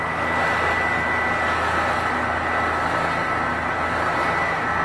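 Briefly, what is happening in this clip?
A 48-volt liquid-cooled electric boat motor and belt drive running steadily at high power, a steady whine over the rush of water along the hull and wake.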